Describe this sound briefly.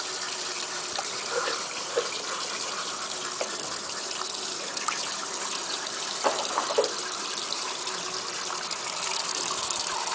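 Water running steadily from a tap into a washbasin, with a few short vocal sounds from a young child.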